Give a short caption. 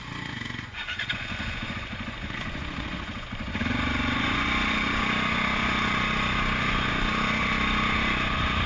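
KTM 400 EXC enduro bike's single-cylinder four-stroke engine running under way over a rough dirt track. Its pitch rises briefly.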